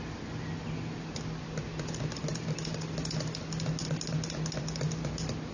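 A spoon clinking rapidly against the inside of a glass tumbler as a drink is stirred: a quick, irregular run of light ticks lasting about four seconds, over a steady low hum.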